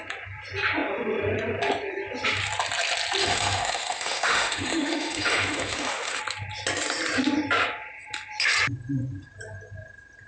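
Thick, creamy curry gravy sliding out of a tilted metal kadhai into a steel bowl, with a steel ladle scraping and knocking against the pan; the loudest knock comes about two seconds before the end, and then it goes quiet.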